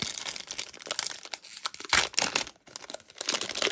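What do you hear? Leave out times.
Foil wrapper of a Pokémon trading-card booster pack being torn open and crinkled in the hands.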